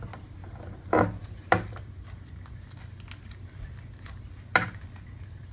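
Small clicks and soft rubbing of plastic as a wrestling action figure is handled and its tight removable jacket is worked off with the fingers. There are a few sharper clicks, about four, spread through the stretch.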